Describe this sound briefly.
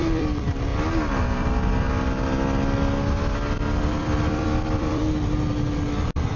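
A 2019 Yamaha YZF-R125's single-cylinder four-stroke engine pulls under acceleration while riding. Its pitch climbs through the revs and drops sharply at each of about four gear changes. Wind noise rushes steadily on the helmet microphone.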